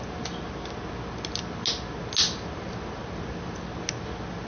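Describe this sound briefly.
Metal clasp of a black mesh watch band being closed: a few faint ticks.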